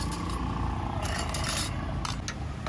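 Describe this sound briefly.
Steady street traffic rumble.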